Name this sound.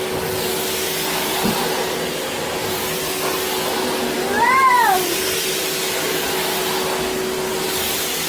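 vacuum cleaner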